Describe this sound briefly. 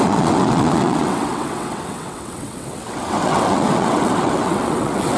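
Small sea waves breaking and washing up a pebbly sand beach.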